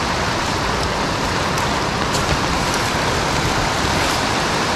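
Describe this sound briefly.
Steady rush of the Youghiogheny River's fast-flowing water, an even wash of noise that holds without a break.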